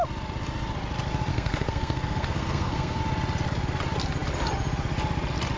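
Honda Cross Cub's small single-cylinder four-stroke engine running steadily at low speed while the bike is ridden along a dirt forest track, an even low putter of firing pulses.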